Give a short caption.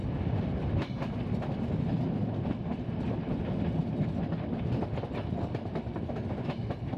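Train running steadily, its wheels clicking over rail joints above a continuous rolling rumble.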